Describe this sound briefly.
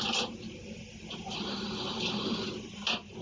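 Borewell drilling rig machinery running steadily, with sharp metal clanks and knocks at irregular intervals.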